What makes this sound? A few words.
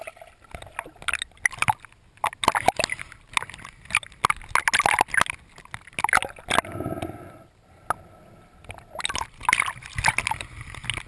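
water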